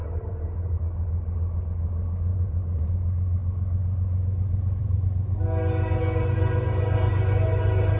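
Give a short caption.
Diesel locomotive air horn sounding the grade-crossing pattern as the train approaches.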